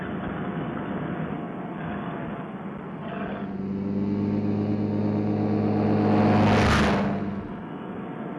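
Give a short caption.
Paramotor trike engine running at high power through the takeoff roll and climb-out, a steady propeller-engine drone.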